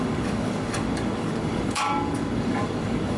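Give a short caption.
Irregular metal clicks and clinks of a small socket and ratchet working a bolt on a small engine.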